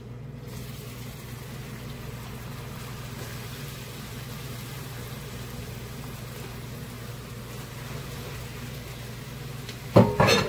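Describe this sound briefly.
Grated onion sizzling as it fries in hot olive oil in a frying pan, stirred with a spatula.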